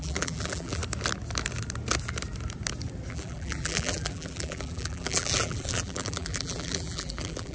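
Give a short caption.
Crinkly food wrapper being handled and torn open by hand: a dense, irregular run of crackles.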